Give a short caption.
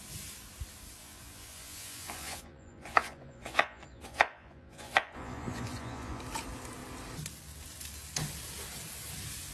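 Four sharp knife strokes on a cutting board.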